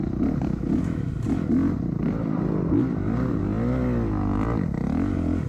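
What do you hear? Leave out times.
Dirt bike engine running steadily under way on a rough trail, heard from the bike itself, with rattling and knocks from the bike jolting over the ground.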